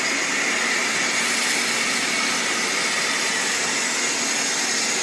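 CHMER wire EDM machine running, a steady even hiss and hum with no breaks.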